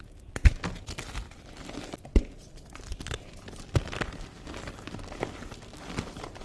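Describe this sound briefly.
Blocks of green-dyed reformed gym chalk being crumbled and crushed by hand: a continuous gritty crunching and crackling, broken by frequent sharp snaps at irregular moments as pieces break apart.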